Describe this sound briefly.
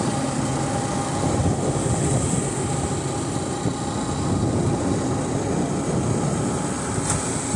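Motorcycle engine running while riding, with wind and road noise.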